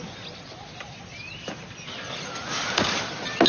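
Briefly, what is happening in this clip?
Birds chirping in the background.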